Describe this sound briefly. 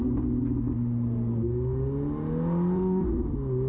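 Ferrari F430 Spyder's naturally aspirated V8 on a catless aftermarket exhaust, heard from the open-top cabin while driving.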